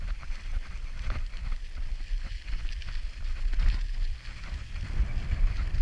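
Bicycle ridden over a rough dirt and gravel road, with wind buffeting the microphone as a steady low rumble and the bike's tyres and frame giving small rattles and clicks; one sharper click near the end.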